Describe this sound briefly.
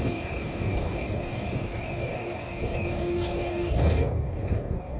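Steady low rumble with a faint hum from the slingshot ride's machinery while the capsule sits waiting to launch.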